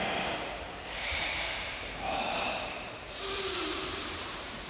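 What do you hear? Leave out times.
Group of Goju-ryu karateka breathing forcefully in unison during a breathing kata.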